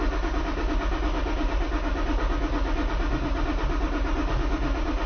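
Starter motor steadily cranking a Toyota 1G-FE inline-six that does not catch or fire. This is a no-start on a freshly installed Speeduino standalone ECU: fuel is getting through, and the owner suspects an ignition problem.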